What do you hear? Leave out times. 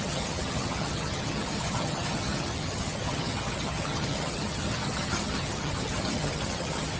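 Shallow river flowing over rocks: a steady rushing, babbling noise of water.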